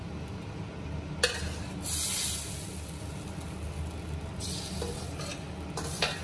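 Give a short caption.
Metal spatula scraping and knocking against a stainless steel wok as stir-fried cabbage is scooped out onto a plate, with a handful of sharp scrapes and clinks over a steady low hum and the sizzle of the hot pan.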